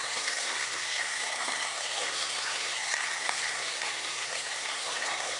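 Chicken pieces and potato chunks sizzling steadily in hot oil in a non-stick frying pan as they are browned, turned with wooden spatulas that give a few light clicks.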